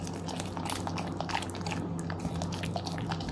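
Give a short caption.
English bulldog licking and eating pumpkin puree off a metal spoon.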